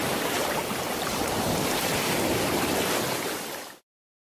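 Rushing noise of sea surf and wind, swelling twice, then fading and cutting off about three and a half seconds in.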